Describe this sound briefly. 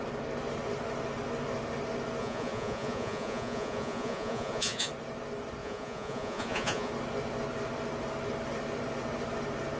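Light-and-fan combo unit running with a steady hum and several steady tones.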